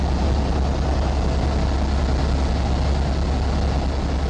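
Helicopter in flight, heard from inside the cabin: a loud, steady drone of engine and rotor.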